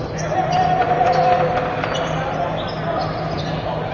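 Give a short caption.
Basketball dribbled on a hardwood gym floor during live play, with short sharp bounces and shoe sounds among players' and spectators' voices in an echoing gym.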